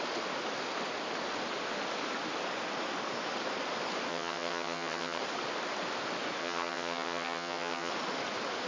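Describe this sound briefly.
Shallow mountain stream rushing steadily over rocks and stones, a continuous even water noise.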